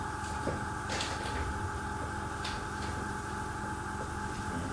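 Airbrush hissing in short bursts, about a second in and again near three seconds, spraying heavily thinned paint, over a steady low hum.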